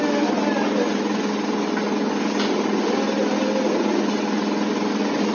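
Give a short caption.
A steady mechanical hum with a hiss over it, holding level throughout, with faint voices in the background now and then.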